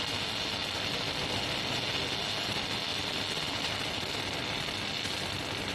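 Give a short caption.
Robotic arc welder's arc hissing and crackling steadily as it lays a weld.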